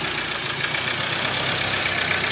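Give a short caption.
The freshly reconditioned 2.2 TDCi four-cylinder diesel engine of a 2013 Ford Ranger runs steadily at low revs as the pickup is driven slowly.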